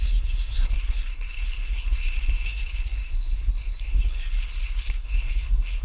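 Low rumble of wind on an action camera's microphone, with faint high-pitched bird chirping throughout and a couple of soft knocks, about half a second in and near the end.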